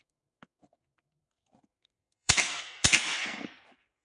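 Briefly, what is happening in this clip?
Pistol shots fired in quick pairs and short strings during a practical-shooting course of fire, each with a brief echo.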